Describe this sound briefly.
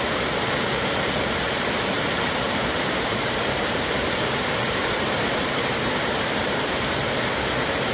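Small woodland waterfall cascading over rocks into a pool.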